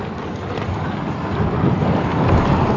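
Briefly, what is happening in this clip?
Plastic kayak hull dragged over gravel and rocks, heard close up through the hull from a camera mounted on the kayak.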